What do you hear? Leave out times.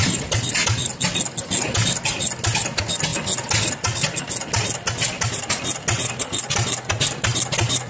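Antique stationary gas engines running, a quick, uneven stream of sharp exhaust pops and clicks over a low engine note.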